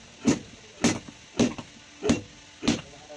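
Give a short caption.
Hand hammer striking red-hot iron on a small block anvil during hand forging.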